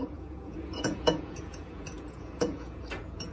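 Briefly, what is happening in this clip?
Metal fork clinking and scraping against a ceramic pasta bowl while twirling spaghetti: a string of irregular sharp clinks.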